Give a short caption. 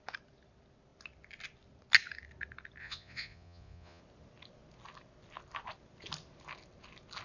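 Sharp taps and clicks against a glass mixing bowl as minced onion and eggs are added to shredded cabbage.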